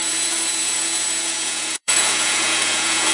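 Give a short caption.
NutriMill Classic electric grain mill running steadily, grinding wheat berries into fine bread flour: a loud, even motor noise with a high whine.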